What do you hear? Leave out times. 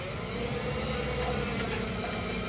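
Old forklift's engine working under the load of a small crawler dozer on its forks.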